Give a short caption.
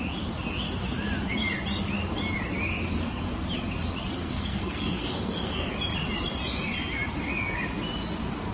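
Common nightingales and other birds singing at dusk: a steady mix of varied chirps and whistles.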